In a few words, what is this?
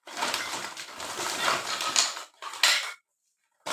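paper bag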